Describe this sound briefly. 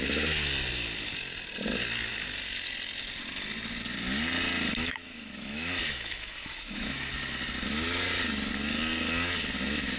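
Dirt bike engine revved up and down again and again in short throttle bursts, the pitch climbing and falling with each one.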